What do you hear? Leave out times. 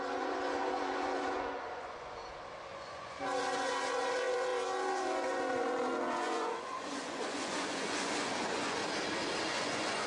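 Freight locomotive air horn sounding four blasts, long, long, short, long: the grade-crossing warning.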